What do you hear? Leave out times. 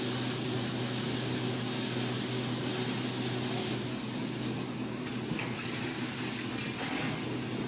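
EPE foam laminating machine running: a loud, even machine hum with a constant hiss over it.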